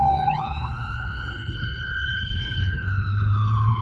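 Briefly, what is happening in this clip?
Ambulance siren in wail mode.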